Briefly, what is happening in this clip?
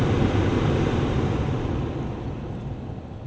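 2004 GMC Envoy's HVAC blower motor running at full speed, a steady rush of air from the dash vents.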